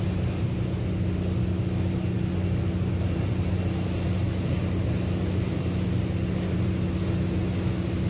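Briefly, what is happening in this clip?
Ship's engine and propeller running steadily, a low even hum in several tones, over the rushing of the wake churned up at the stern.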